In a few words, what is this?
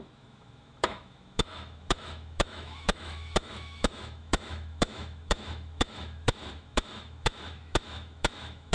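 hammer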